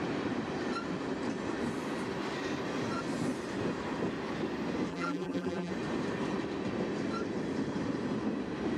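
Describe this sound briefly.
Freight train cars rolling past close by: a loud, steady rumble of steel wheels on the rails with irregular clicks and clacks as the tank cars and hoppers go by.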